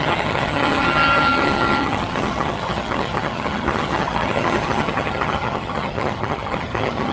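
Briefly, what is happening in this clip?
Passenger train passing close by.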